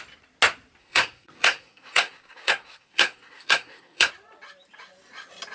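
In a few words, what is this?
hammer on anvil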